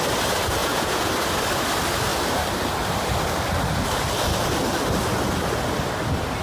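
Small surf breaking and washing up a sandy beach as a steady wash, with wind buffeting the microphone.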